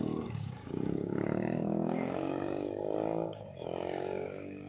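Motorcycle engine passing close by, its pitch rising steadily as it accelerates for a couple of seconds before falling away, over the noise of road traffic.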